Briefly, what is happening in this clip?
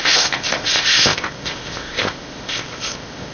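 Crinkling and rustling of plastic snack wrappers and a paper envelope being handled, with a letter pulled out and laid on a desk.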